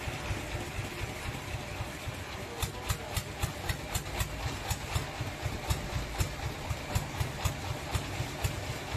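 Sawmill engine running steadily. From about two and a half seconds in, a regular sharp ticking comes in at about three to four ticks a second.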